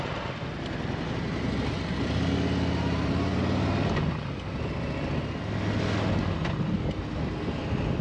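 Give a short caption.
Harley-Davidson V-twin motorcycle engines running while riding, with wind noise on the microphone; the engine note shifts a few times.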